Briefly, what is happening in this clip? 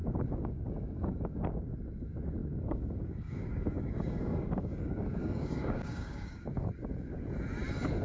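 A snowmobile engine droning in the distance and growing louder as the sled approaches, under a heavy low wind rumble on the microphone.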